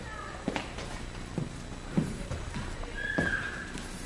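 Irregular footsteps and knocks on a hard floor as someone walks along carrying a cardboard sheet, with a short high squeak near the end.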